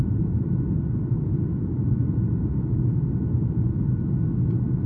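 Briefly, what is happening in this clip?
Steady cabin noise inside a Boeing 737-8 MAX on approach: an even, low rumble of its CFM LEAP-1B engines and the airflow over the fuselage, with a thin steady tone above it.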